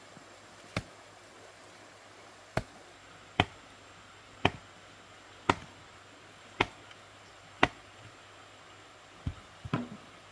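A series of sharp, hard knocks, about one a second, seven in a row, then a quicker cluster of lighter knocks near the end: hard wood or bamboo being struck during fence work.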